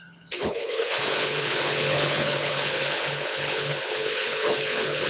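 Electric high-pressure washer starting about half a second in: its motor and pump hum steadily under the loud hiss of the water jet from the spray gun, which is aimed at a wheel.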